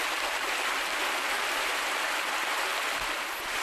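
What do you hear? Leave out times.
Shallow stream running over a stony bed: a steady rush and burble of water.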